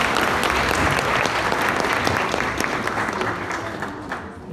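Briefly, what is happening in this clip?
Audience applauding.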